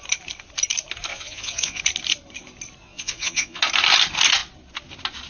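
Sticks of white school chalk clicking and clattering against one another and a stainless steel tray as they are gathered by hand. A run of quick light taps, with the loudest, densest cluster about three and a half seconds in.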